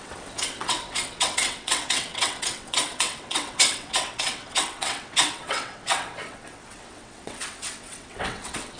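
Shop engine hoist's hydraulic jack pumped by hand as it lifts a load: a quick, even run of clicks, about four a second, that stops about five and a half seconds in, followed by a few scattered knocks.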